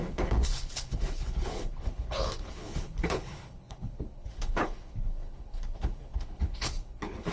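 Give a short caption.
A cardboard 2013 Panini Playbook football box being opened by hand on a table: scattered knocks and thumps with cardboard scraping and sliding.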